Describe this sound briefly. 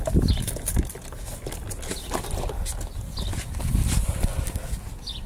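Scattered taps, knocks and rubbing from hands and a squeegee working wet paint protection film on a car's plastic front splitter.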